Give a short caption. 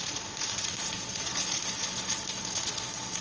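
MIG welding arc crackling and sizzling steadily as a bead is run on steel.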